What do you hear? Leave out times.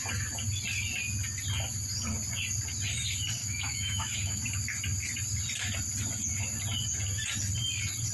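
Cats lapping water from a plastic bowl: quick, soft, rapidly repeated laps. Behind them is a steady high-pitched insect drone, crickets or similar, and a low hum.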